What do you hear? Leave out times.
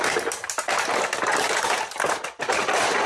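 Thin plastic cups crackling and crunching under a wooden board as a person steps up onto it and puts their weight on them: a dense run of sharp crackles with short lulls.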